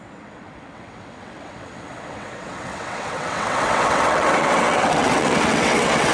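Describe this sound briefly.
Two electric multiple-unit trains running through a station one after the other.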